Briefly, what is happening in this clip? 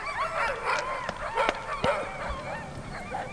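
A team of sled dogs yelping and barking together, many short high calls overlapping.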